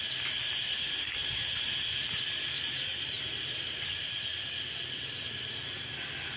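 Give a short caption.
A steady high-pitched insect chorus.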